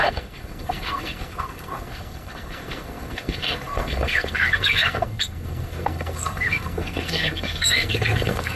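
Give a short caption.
Crested partridges (roulrouls) foraging, scratching and pecking in sand and bark chips, with many short, scattered chirping calls.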